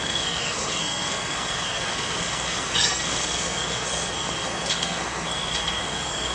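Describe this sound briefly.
Fire trucks' diesel engines running steadily under a continuous rushing noise. A thin, high-pitched whine breaks off and dips in pitch again and again.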